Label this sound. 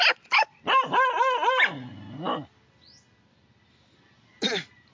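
dog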